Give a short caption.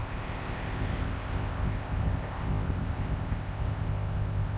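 A car driving along town streets: steady road and wind noise with a deep rumble that rises and dips a little but never stops.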